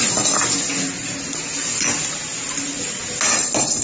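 Steel spoon stirring and scraping spice seeds in a dry steel kadai, with a few sharp metal clinks against the pan, about two seconds in and again near the end.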